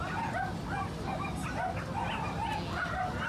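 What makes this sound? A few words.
dog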